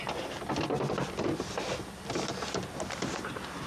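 A car's side window being opened a crack from inside the closed car, with a run of irregular clicks and rustles.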